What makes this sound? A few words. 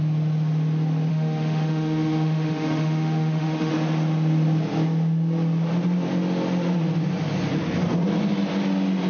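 car engine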